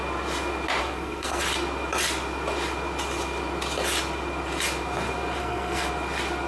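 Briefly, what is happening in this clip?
A spoon scraping and clinking against a stainless steel bowl while stirring a dry, crumbly flour-and-oil mixture.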